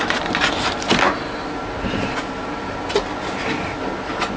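Box packaging being handled: a run of light clicks and rustles, the sharpest click about a second in, then quieter rustling with a few scattered clicks.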